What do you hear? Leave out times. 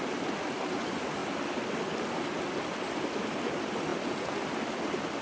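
Shallow stream running over rocks: a steady, even rush of flowing water.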